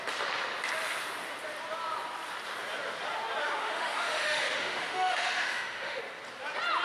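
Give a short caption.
Ice hockey arena during play: indistinct voices and shouts echoing in the rink.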